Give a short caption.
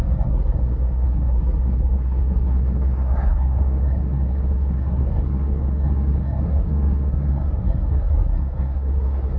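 1954 VW Beetle's 36 hp air-cooled flat-four engine running steadily while the car drives at an even pace, a constant low drone with road noise.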